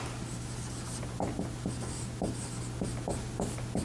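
Dry-erase marker writing on a whiteboard: a run of short, faint strokes starting about one and a half seconds in.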